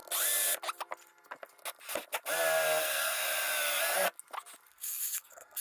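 Cordless drill running in several bursts, with one long run of about two seconds in the middle, boring holes through plastic seat-belt latch tabs that have metal inside.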